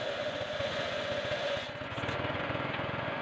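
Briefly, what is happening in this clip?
Homemade table saw (resaw) running, its circular blade ripping a wooden plank lengthwise.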